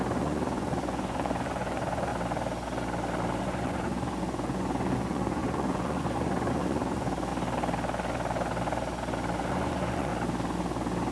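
Sikorsky CH-54A flying crane helicopter hovering, its rotors and twin gas turbine engines running steadily. About a second before the end the sound drops to a quieter hum.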